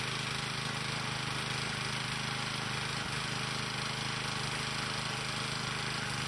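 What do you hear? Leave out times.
Small engine of an old garden tiller, retrofitted to run on propane, running steadily under load as it tills soil.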